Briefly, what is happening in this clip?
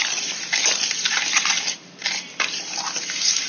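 A metal spoon stirring coarsely ground Oreo biscuit crumbs and butter in a stainless steel bowl: continuous gritty scraping and rustling with irregular clicks of the spoon against the bowl.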